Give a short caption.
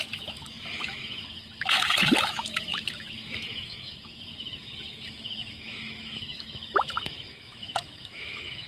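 Water splashing and sloshing in several short bursts as a fish thrashes at the surface.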